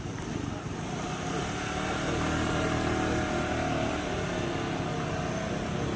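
A motor vehicle passing on a road, its engine drone swelling to a peak about two and a half seconds in and then easing off.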